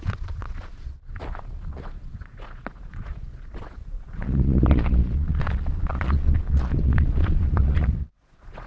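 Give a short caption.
Footsteps crunching on a gravel track at a steady walking pace.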